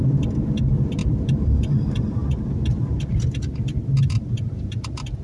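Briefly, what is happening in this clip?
Inside a car.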